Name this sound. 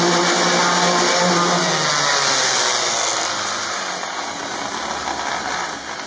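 orbital sander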